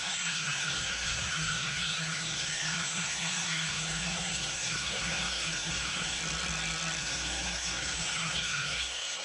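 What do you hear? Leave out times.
Angle grinder with a sanding disc running at a steady pitch, buffing the chainsaw fuzz off a carved wooden sign.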